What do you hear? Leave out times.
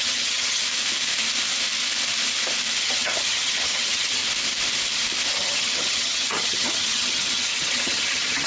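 Potatoes, onions and pork frying in oil in a frying pan: a steady sizzle with scattered sharp pops and crackles.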